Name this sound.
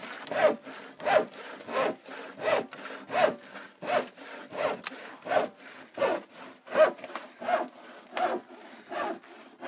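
handsaw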